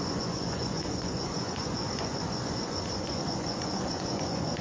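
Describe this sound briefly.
Crickets chirping faintly: one steady, high, unbroken trill, with a few faint clicks scattered through.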